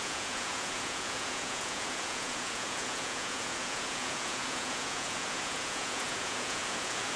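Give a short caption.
Light rain falling steadily: an even hiss of many raindrops.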